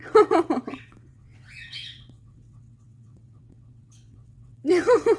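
A person laughing in two short bursts, one just after the start and one near the end. A brief high chirp from a green-cheeked conure comes in between.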